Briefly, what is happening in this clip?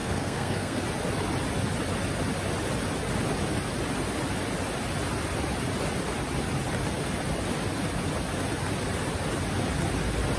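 Heavy rain falling steadily, an even, dense hiss that never lets up.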